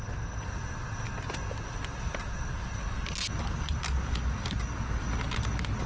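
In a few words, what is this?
plastic film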